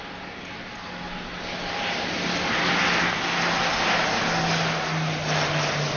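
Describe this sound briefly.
Grumman E-2C Hawkeye's twin turboprop engines running at high power as it takes off and flies past: a steady propeller drone over a loud rushing noise.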